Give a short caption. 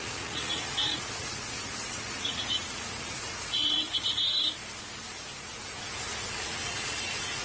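Heavy rain falling steadily on a street, with a vehicle horn beeping in short high bursts.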